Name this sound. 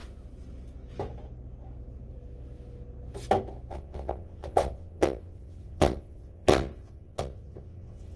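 hammer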